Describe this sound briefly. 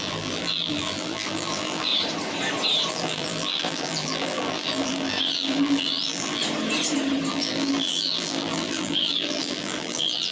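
Small birds chirping.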